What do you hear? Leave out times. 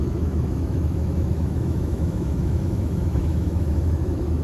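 Boeing 737-900ER cabin noise in cruise: a steady low rumble of engines and airflow.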